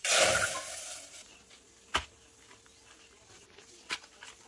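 Milk poured from a steel vessel into an empty stainless steel pot: a short splashing rush about a quarter second in that fades within a second. Later come two sharp clicks as a cardboard packet is handled and opened.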